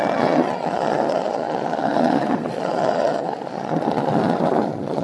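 Skateboard wheels rolling over rough asphalt, a steady grinding rumble.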